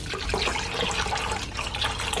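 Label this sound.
pouring water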